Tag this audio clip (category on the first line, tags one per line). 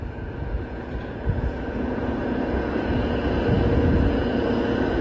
Soundscapes > Urban
tampere
tram
vehicle